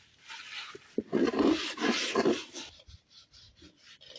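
A soot-blackened cooking pot being scrubbed by hand with leaves: a run of rough scraping strokes in the middle, then only faint scattered ticks.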